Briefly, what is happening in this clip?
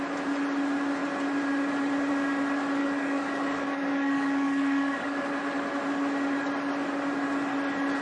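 Vertical ring rolling machine running steadily as it rolls a red-hot ring: a constant loud machine hum with a fainter high whine above it.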